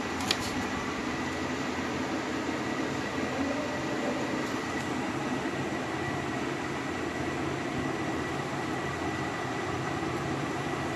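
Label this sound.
background hum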